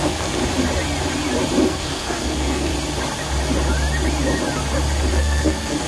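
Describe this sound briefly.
MakerBot 3D printer printing: the stepper motors moving the dual-extruder print head hum and whine in tones that keep switching pitch as the head changes speed and direction. The result is the printer's odd little tunes, over a steady cooling-fan hiss.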